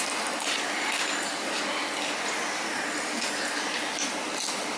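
Close-up eating sounds from a man eating fried hilsa fish and rice by hand: chewing with sharp, wet mouth clicks and lip smacks, scattered irregularly over a steady hiss.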